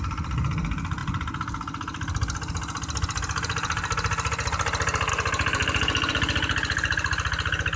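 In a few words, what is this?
tractor engine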